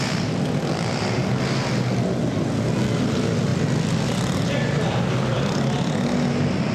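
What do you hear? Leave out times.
Small pit bike engines racing, running hard with a buzzing drone that wavers up and down in pitch as the riders throttle through the turns.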